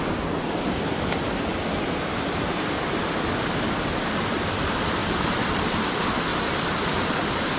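Steady rush of a waterfall pouring into a creek pool.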